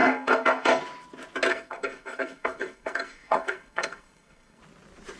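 Sharp metallic clicks and clinks of screws being fitted into the metal mounting plate of a TV stand base, a quick run of four in the first second and then more at irregular intervals until about four seconds in, each with a short ring.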